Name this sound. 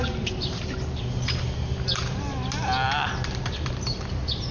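takraw ball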